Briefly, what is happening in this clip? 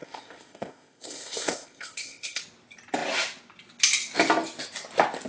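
Plastic wrapping and foil card packs crinkling as a trading-card box and its packs are handled.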